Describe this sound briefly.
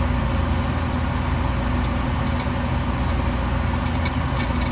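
A steady low mechanical rumble with faint clicks scattered through it.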